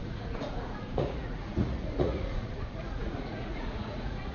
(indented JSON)
{
  "title": "Ln., Sec., Jiahou Rd., Houli Dist. - Small traditional markets",
  "date": "2017-01-22 09:57:00",
  "description": "Small traditional markets",
  "latitude": "24.31",
  "longitude": "120.72",
  "altitude": "236",
  "timezone": "GMT+1"
}